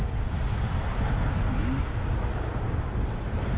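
Semi truck's diesel engine running with a steady low drone as the rig slowly backs up.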